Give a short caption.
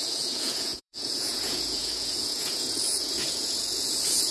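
Steady high-pitched insect chorus, a constant trill with even pulsing, with a few faint sharp clicks.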